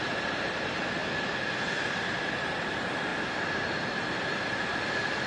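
Jet engines running at idle on a flight line: a steady high whine over a constant rushing noise.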